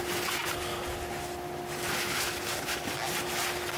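A paper towel rubbing on a brass airsoft gearbox cylinder in a few quick scraping strokes at the start and faintly again near the end, over a steady faint hum.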